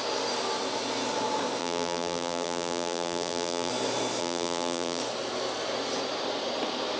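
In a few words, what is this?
table saw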